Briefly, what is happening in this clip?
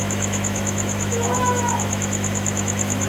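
Hot air rework station blowing steadily on a laptop motherboard to melt the solder under a MOSFET for removal, with a low steady hum. A steady high, fast-pulsing trill runs over it.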